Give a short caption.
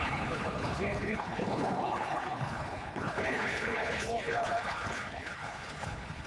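Children's voices talking and calling across the tennis hall, with scattered sharp knocks of tennis balls being struck by rackets and bouncing on the clay court.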